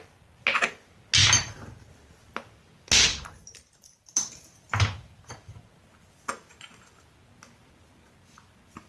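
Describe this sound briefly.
Edge of a Georgetown flint biface being rubbed with a hand-held abrading stone: several runs of quick, scratchy back-and-forth strokes, with a few sharp single clicks between them. The abrading grinds the edge to prepare the platforms for the next flakes.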